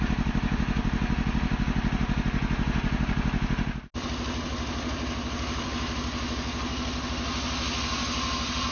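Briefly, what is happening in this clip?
Band sawmill running steadily with its blade spinning free while the log is lined up, not yet cutting.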